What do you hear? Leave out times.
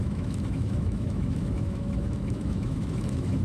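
Car engine and road rumble heard from inside the cabin while driving, steady and low.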